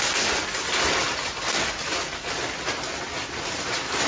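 Plastic mailer bag being torn open and crinkled by hand, with a few sharp rips in the first two seconds, then steady rustling of plastic.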